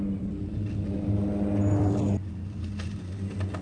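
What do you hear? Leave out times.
Battery-electric ride-on mowers, a Greenworks Optimus Z stander and an EGO Z6 zero-turn, running with their blades spinning: a steady electric hum over the whir of the cutting decks.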